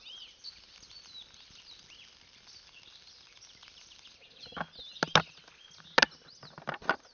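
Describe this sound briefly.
Birds singing and chirping in the background.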